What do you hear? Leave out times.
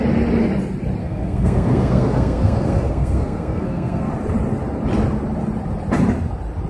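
City street traffic: cars and buses passing, with the low hum of heavy engines coming and going several times.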